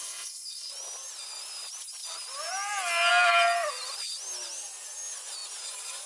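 Angle grinder with an 80-grit flap disc grinding down welds on steel tubing: a steady high motor whine over a hiss. In the middle a louder squeal rises, then holds for about a second and a half.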